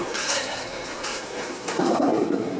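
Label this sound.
bowling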